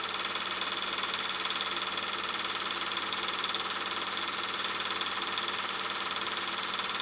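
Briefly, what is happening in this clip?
Steady mechanical whirring with a high hiss, unchanging throughout.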